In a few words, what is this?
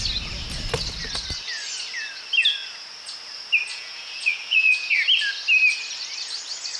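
birds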